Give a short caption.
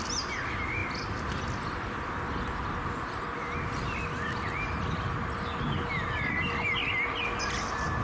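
Small birds chirping in short, scattered calls over a steady low background rumble, with a faint steady tone underneath.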